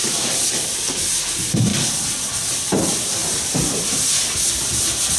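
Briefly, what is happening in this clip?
Chalkboard eraser wiped back and forth across a chalkboard, a steady hissing swish.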